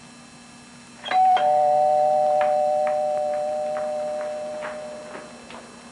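Two-note doorbell chime: a higher ding and then a lower dong, ringing out together and fading away over about four seconds.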